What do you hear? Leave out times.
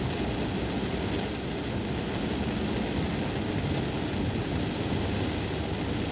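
Heavy rain drumming steadily on a car's roof and windshield, heard from inside the cabin, with the car's engine humming low beneath it at times.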